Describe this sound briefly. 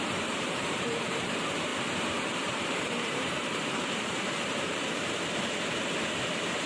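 Heavy rain pouring down in a dense, steady rush.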